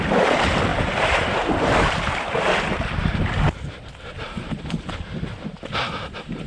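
Wind buffeting an action camera's microphone: a loud rushing hiss over a low rumble that drops away suddenly about three and a half seconds in, leaving a quieter rumble.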